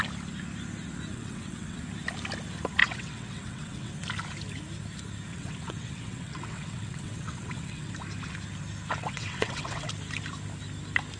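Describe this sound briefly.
Hands sloshing and splashing in shallow muddy water while groping for fish, with scattered small splashes and drips, over a steady low hum.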